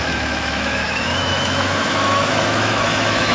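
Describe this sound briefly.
Engine of an AS-1.8 self-loading concrete mixer truck running.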